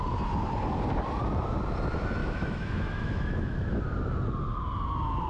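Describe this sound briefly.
Emergency vehicle siren on a slow wail.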